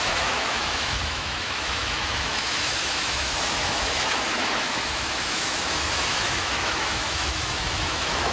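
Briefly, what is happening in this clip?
Storm wind buffeting the microphone over rushing floodwater.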